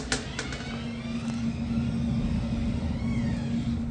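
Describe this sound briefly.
VitrA toilet bowl flushing.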